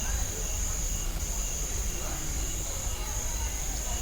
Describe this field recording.
ambiance enregistrée sur le tournage de bal poussiere dhenri duparc